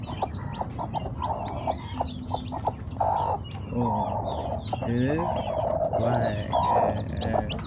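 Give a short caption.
Broody black hen clucking in a rapid run of short calls, with newly hatched chicks peeping.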